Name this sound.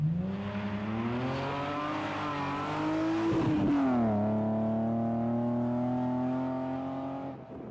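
rally car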